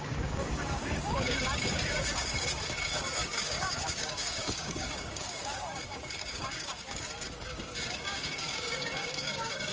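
Heavy rain and gusting wind over choppy water on a boat in a storm, with wind buffeting the microphone, a steady low engine hum and voices in the background. A steady high whine joins in about a second in.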